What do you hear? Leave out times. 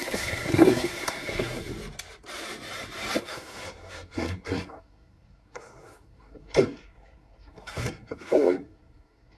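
Handling noise.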